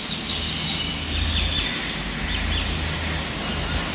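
Birds chirping: quick runs of short, high calls in the first two and a half seconds, over a steady low rumble.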